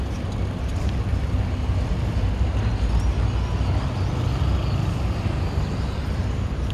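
Outdoor street noise: a steady low rumble of road traffic mixed with wind buffeting the microphone.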